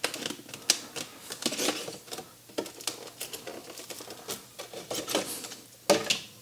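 Thin clear plastic slip cover crinkling and rustling as it is slid off a cardboard toy box, in a run of small light crackles. A louder handling knock comes about six seconds in.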